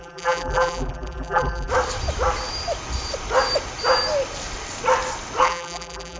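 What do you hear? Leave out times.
A collie puppy barking in short, high yips, in quick clusters of several with short pauses between.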